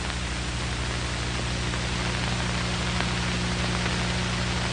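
Steady hiss with a low hum underneath: the noise floor of an old television soundtrack, with no other sound.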